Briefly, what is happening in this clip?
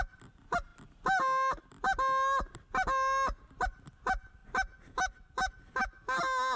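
Duck call blown in a long run of loud, short mallard-hen-style quacks.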